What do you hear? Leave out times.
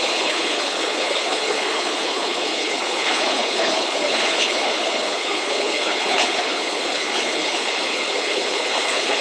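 Container wagons of a freight train rolling steadily past at speed, a continuous wheel-and-rail noise with a few brief clacks from the wheels over the track.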